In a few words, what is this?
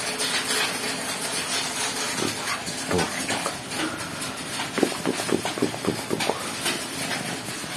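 cat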